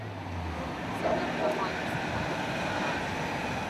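A steady engine roar that swells over the first second and then holds.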